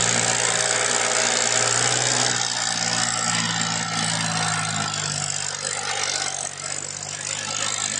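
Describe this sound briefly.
Powertrac 434 DS Plus tractor's diesel engine pulling a trailer loaded with sand through soft, rutted ground.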